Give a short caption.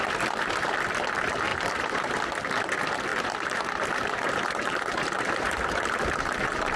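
A large crowd clapping: dense, steady applause that keeps going without a break.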